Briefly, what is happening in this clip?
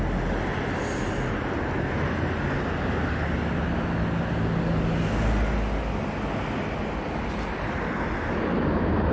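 Road traffic passing close by: a steady rumble of vehicle engines and tyres that swells and eases as vehicles go past.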